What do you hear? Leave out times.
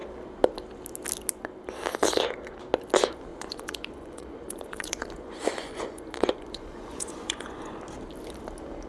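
Close-miked mouth sounds: irregular wet lip smacks and tongue clicks, many small sharp snaps.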